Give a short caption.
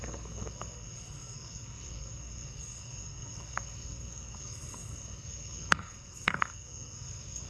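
Steady low roar of a propane-fired crucible furnace.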